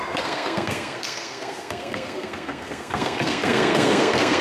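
Scattered taps and light thuds of children's feet on a sports-hall floor, echoing in the hall, with a swell of background hall noise near the end.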